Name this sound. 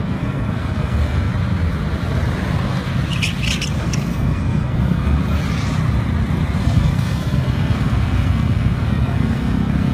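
motorbike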